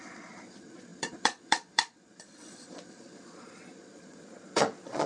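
Sharp knocks and clinks of a container or utensil against a cooking pot as brazilwood shavings are tipped into simmering vinegar. There are four quick knocks about a second in and two louder ones near the end, over a steady low hum.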